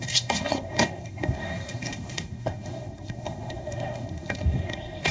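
Plastic DVD case and discs being handled: a run of small clicks and taps in the first second, then a few softer ones. Near the end there is a dull thump, then a single sharp click that is the loudest sound.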